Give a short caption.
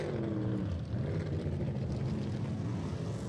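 Mega mud trucks' engines revving hard and easing off again and again as they drive through a mud bog, the pitch sweeping up and down several times, with the hiss of the tires churning and spraying mud.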